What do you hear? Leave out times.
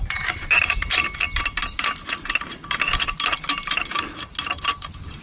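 Handheld metal-detecting pinpointer sounding in stretches of rapid pulsed beeps, breaking off briefly a few times.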